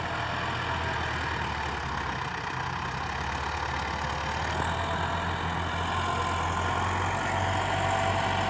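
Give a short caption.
Massey Ferguson 385 tractor's diesel engine running steadily under load while pulling a rotary tiller through the soil.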